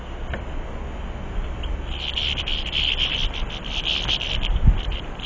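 A small songbird's buzzy, trilling call for a couple of seconds in the middle, over a steady low rumble, with a soft thump near the end.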